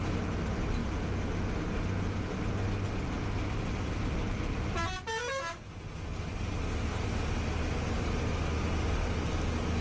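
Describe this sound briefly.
Ashok Leyland tourist bus's diesel engine running under way, heard from the driver's cab.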